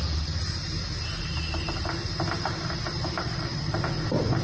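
A short knock, then faint scattered ticks and pops from a steel pot of foamy, just-boiled noodle water after cold water has been poured in and the flame switched off.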